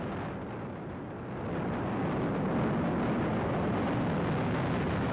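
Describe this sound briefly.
Falcon 9 first stage climbing on its nine Merlin 1D engines: a loud, steady, dense rocket-exhaust rumble.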